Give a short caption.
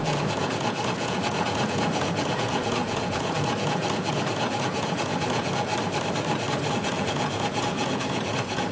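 Scale-model steam-driven frame saw cutting a wooden beam: the blades rasp back and forth through the wood in a rapid, steady rhythm. The small steam engine that drives it runs alongside.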